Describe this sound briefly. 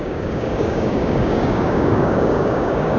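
Ocean surf breaking and washing up a sandy beach.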